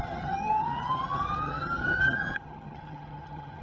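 Ambulance siren on a slow wail: the pitch bottoms out just after the start, then rises steadily for about two seconds before cutting off abruptly about two and a half seconds in. After the cut, quieter, steady road noise.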